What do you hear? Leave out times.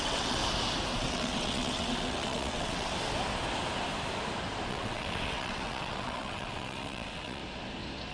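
Freeway traffic: cars passing on the near lanes over a steady hiss of tyres.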